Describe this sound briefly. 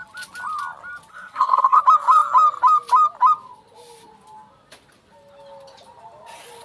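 Zebra doves (perkutut) singing.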